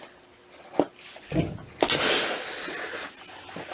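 A light click and a soft knock, then about halfway a sudden hiss that fades over a second or so: a steam iron being set onto the fabric and letting out steam as a mask seam is pressed.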